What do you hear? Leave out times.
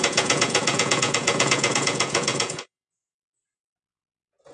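Salika domestic sewing machine stitching a narrow folded hem in red fabric.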